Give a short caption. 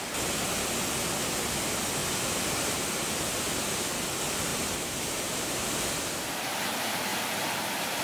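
Steady rushing of white water from snow-fed mountain waterfalls.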